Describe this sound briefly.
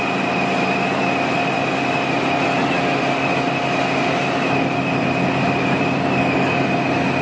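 Bulk ship-loading equipment running steadily while a cascade chute pours granular borate into a ship's hold: a continuous mechanical rushing din with a steady high whine and a lower hum.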